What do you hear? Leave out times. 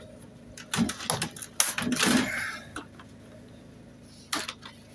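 Wire cutters snipping through the flex of scrap small appliances, among scattered clicks, scrapes and light metallic clinks, over a steady low hum.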